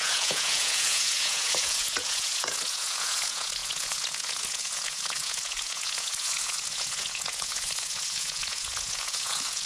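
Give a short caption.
Pieces of buffalo meat sizzling as they fry in oil in a metal wok.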